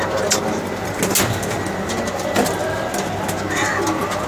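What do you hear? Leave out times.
Domestic pigeons cooing in a loft, with a few sharp knocks or taps scattered through.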